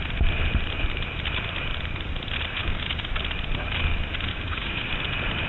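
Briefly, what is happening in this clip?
Wind buffeting the microphone of a head-mounted camera while kitesurfing, with a steady rush of water under the board.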